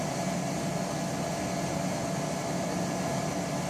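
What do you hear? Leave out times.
Kaeser CS 121 100 hp rotary screw air compressor with a rebuilt airend, running on load.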